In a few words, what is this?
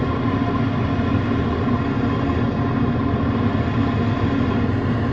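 torch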